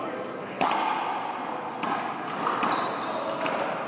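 One-wall racquetball rally: sharp smacks of racquet on ball and ball off the wall and floor, several in a few seconds, each ringing in a large echoing hall, over background voices.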